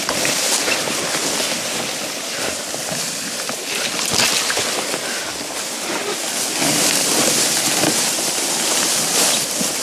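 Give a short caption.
Steady rustling and scraping of leaves, stalks and brush as a loaded plastic sled is dragged through thick undergrowth, with a few sharp snaps along the way.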